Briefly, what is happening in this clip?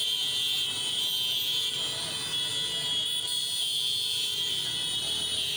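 Many small motorcycles riding together at low speed, engines running, with horns sounding steadily over them.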